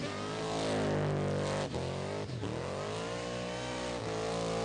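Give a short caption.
Holden VX Commodore burnout car with a 406 cubic inch Chevrolet V8, revving hard with its engine note rising and falling again and again while the spinning rear tyres screech.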